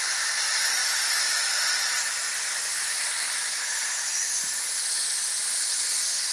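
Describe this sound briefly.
Compressed air from an SCBA cylinder hissing steadily through the inflation valve into the tube of an inflatable rescue boat.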